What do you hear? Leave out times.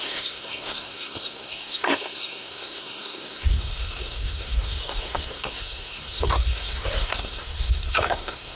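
Outdoor background: a steady high hiss, with scattered short clicks and knocks throughout and a low rumble at times.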